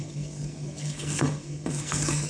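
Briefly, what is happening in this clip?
A hand squishing and mixing thick flour-and-egg batter in a stainless steel bowl, with soft wet squelching and a few light clicks against the bowl. A steady low hum runs underneath.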